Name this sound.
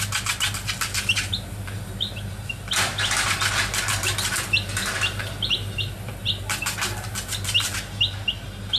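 chick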